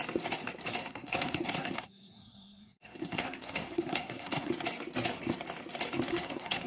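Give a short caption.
Sewing machine running at speed while stitching free-hand machine embroidery, its needle giving a rapid, steady clatter.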